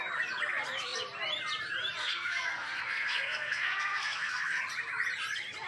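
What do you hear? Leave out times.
White-rumped shama singing an unbroken, rapid stream of varied whistles, glides and chattering phrases.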